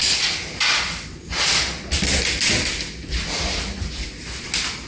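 Black and tan coonhound sniffing and moving about in an acrylic bathtub, then on a bath mat: irregular short sniffs and rustles, with a few soft thumps about two seconds in.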